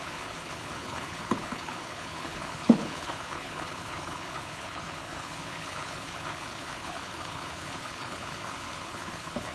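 Steady soft hiss of greens dry-frying without oil in an iron kadai, with two sharp knocks of a steel ladle against the pan about one and two and a half seconds in, the second louder.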